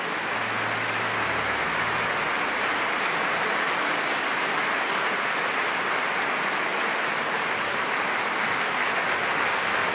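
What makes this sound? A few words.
audience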